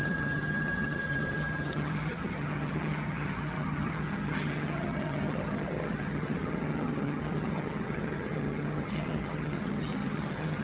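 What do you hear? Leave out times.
Korail electric commuter train pulling into the platform.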